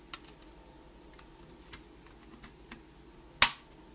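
A few light clicks and taps of paint tubes and palette pans being handled on a table, then one much louder, sharp click about three and a half seconds in.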